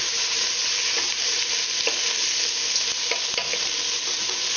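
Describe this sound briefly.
Chicken feet sizzling as they brown in oil in a stainless steel pot, stirred with a wooden spoon. A steady frying hiss with light knocks of the spoon against the pot now and then.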